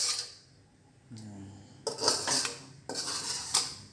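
Metal spatula scraping the inside of a metal wok, scooping out finished chili sambal: a sharp scrape right at the start, then a few more scraping strokes about two to four seconds in.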